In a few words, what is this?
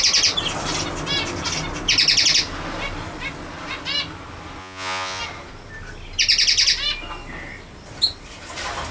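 bird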